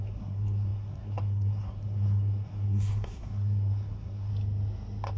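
A steady low hum that swells and fades about every three-quarters of a second, with a few small clicks and taps, like a spoon against a plastic food container, and a brief soft hiss partway through.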